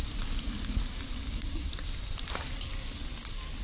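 Diced onions and salt pork frying in hot fat in a cast iron Scotch bowl over a wood fire: a steady sizzle with scattered sharp pops, over a low rumble.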